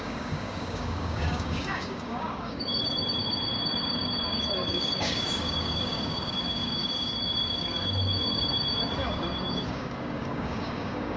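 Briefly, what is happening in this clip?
Road traffic: cars driving past on a multi-lane road.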